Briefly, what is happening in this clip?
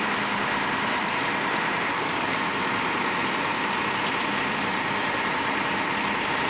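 Gasoline chainsaw cutting a fallen tree trunk into sections.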